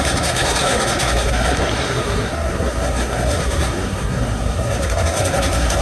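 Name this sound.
charcoal pencil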